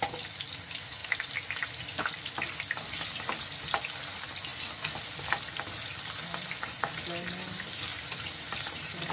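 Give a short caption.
Carrot chunks frying in hot oil in a non-stick pan, a steady sizzle with frequent small pops, while a wooden spatula stirs them against the pan.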